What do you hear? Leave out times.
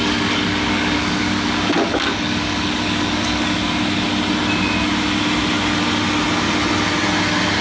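Woodworking machinery running steadily: a loud mechanical hum carrying several steady tones.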